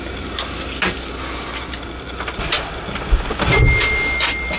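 Handling noise of a tape measure being used in a wooden cabinet space: scattered light clicks and knocks, with a dull bump just before four seconds in. A thin, steady high tone starts shortly before the bump and carries on to the end.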